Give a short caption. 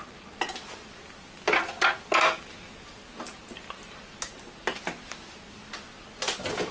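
Light metal clinks and ticks.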